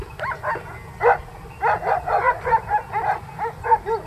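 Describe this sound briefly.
Many short, rise-and-fall calls from several animals at once, the animals of a grazing herd and its shepherd guard dogs.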